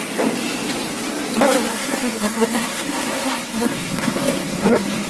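A steady, wavering low buzz, with two sharp knocks, one about one and a half seconds in and a louder one about four and a half seconds in.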